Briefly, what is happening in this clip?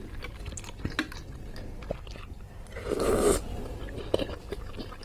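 Close-up eating sounds of spicy soupy instant ramen noodles.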